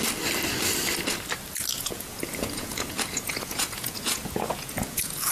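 Close-up eating sounds: a person chewing food, with irregular small clicks and crunches from the mouth, and a sharper bite near the end as a strip of raw red bell pepper goes into the mouth.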